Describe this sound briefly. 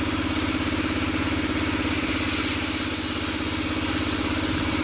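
Large vertical band saw running with a steady machine drone while resawing a timber plank, the hiss of the blade cutting through the wood louder in a couple of stretches.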